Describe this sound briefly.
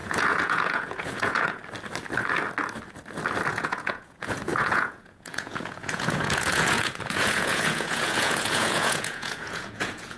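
A crinkly plastic snack bag being handled and shaken while popcorn is poured from it into a plastic tub. It comes in bursts with short pauses between them.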